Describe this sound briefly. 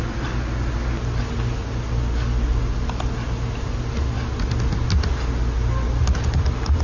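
Computer keyboard and mouse clicks: scattered single clicks.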